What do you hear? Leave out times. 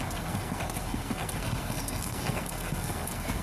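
Horse's hooves beating on sand arena footing at a trot, a run of soft, fairly faint hoofbeats.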